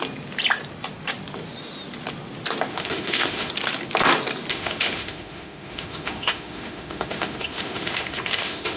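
Budgie's feet tapping and scraping on a wire cage top and the rim of a plastic water dish, a run of small irregular clicks with one loud knock about halfway through.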